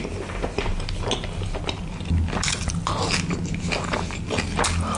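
Close-miked chewing of a mouthful of butter naan with butter chicken, with many irregular mouth clicks and a couple of louder bursts of smacking as he works the food and eats off his fingers.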